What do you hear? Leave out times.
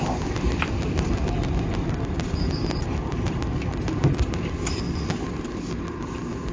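Running noise of an Odakyu 8000 series electric train heard from the driver's cab, fast-forwarded: a dense, steady rumble with many quick clicks and a few brief high tones.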